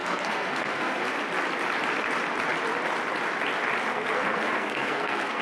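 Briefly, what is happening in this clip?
Spectators clapping their hands in applause.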